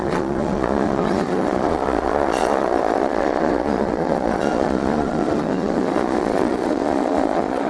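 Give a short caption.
Narrow-gauge steam train rolling along, its cars rumbling over the rails with a clickety-clack.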